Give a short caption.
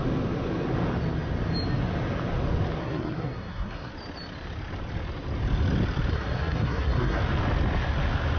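Toyota LandCruiser 79 Series (VDJ79, 4.5-litre V8 turbo-diesel) driving over a bumpy four-wheel-drive track.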